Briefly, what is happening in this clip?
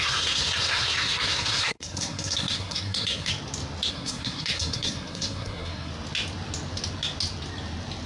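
A steady rushing, water-like noise with scattered clicks of a spoon working in a clay mortar.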